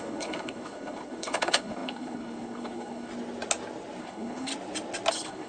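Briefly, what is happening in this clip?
Metal hand tools working on an outboard motor's mounting hardware: a wrench ratcheting and scattered sharp metal clinks.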